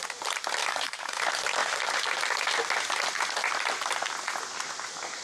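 Audience applauding: a burst of clapping that builds, then dies away a little over four and a half seconds in.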